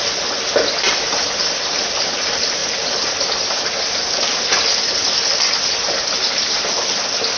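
Whole turkey deep-frying in a pot of hot oil: a steady sizzling hiss with a couple of sharp pops.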